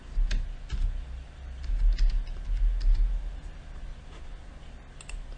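Computer keyboard keystrokes, a few scattered clicks typing a short word, over a low steady hum.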